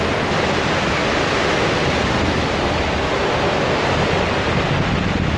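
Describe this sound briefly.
Falcon 9 rocket in flight, heard from far off as a steady rushing roar.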